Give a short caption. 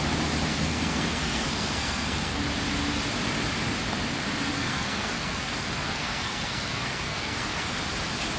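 Steady rain falling, an even hiss that does not let up. A faint low rumble of distant road traffic comes and goes underneath.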